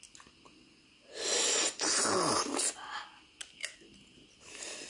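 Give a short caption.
Someone biting and chewing hard, crunchy chunks close to the microphone.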